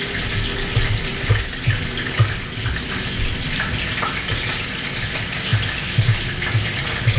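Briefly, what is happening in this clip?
Kitchen work sounds: a steady hiss with scattered knocks and clinks of metal bowls and utensils.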